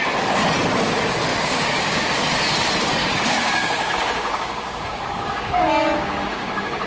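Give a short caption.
Electric locomotive horn.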